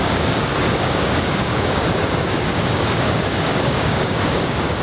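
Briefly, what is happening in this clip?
Blue Nile Falls (Tis Abay): a heavy, steady rush of falling water.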